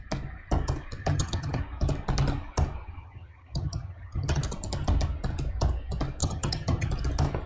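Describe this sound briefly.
Typing on a computer keyboard.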